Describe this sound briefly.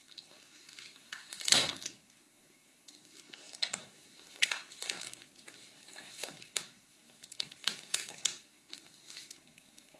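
Hands squeezing, stretching and pressing a large, wet guar-gum slime, making irregular squelches, crackles and pops.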